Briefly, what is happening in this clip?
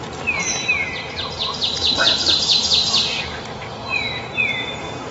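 Songbirds singing.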